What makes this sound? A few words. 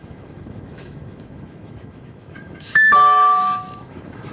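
ringing tone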